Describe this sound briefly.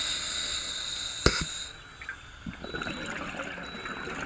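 Scuba diver breathing through a regulator underwater.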